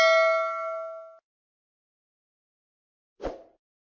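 A single bell-like ding rings out with several pitches at once and dies away over about a second and a half. A short, dull thump comes near the end.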